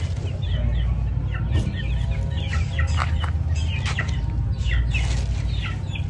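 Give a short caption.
Chickens clucking, with many short, high chirps overlapping throughout, over a steady low rumble.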